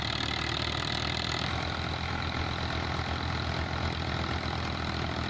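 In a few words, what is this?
tractor engine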